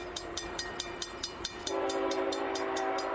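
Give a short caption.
Approaching diesel freight locomotive sounding its horn in long blasts, a chord of several steady notes, over the running of the locomotives and the rumble of the train.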